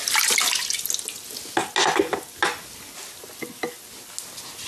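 Wet waterstone in its plastic holder being turned over to the 8,000-grit side and knocked down on the bench, with water dripping and splashing. There are small clatters at first, then two sharp knocks about two seconds in and a few faint ticks after.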